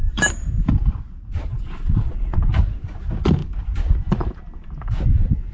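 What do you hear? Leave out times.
A run of irregular sharp knocks and clatters, a few of them louder, over a steady low rumble.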